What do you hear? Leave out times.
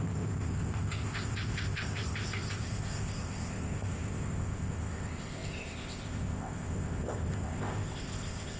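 Outdoor evening ambience: a steady high insect drone over a low rumble.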